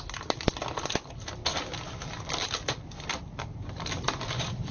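Clear plastic bag crinkling and rustling as a plastic model-kit sprue is cut free and slid out of it, with scattered light clicks and taps.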